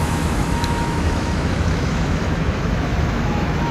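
Steady low rumble of background noise, with a faint click right at the start.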